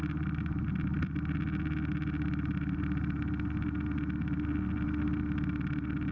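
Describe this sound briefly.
Vintage scooter's small engine running steadily at cruising speed, with a constant drone and wind rush at road speed.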